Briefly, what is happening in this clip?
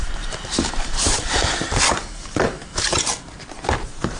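Power bank's cardboard box being opened and handled: a series of sharp clicks and taps, about seven.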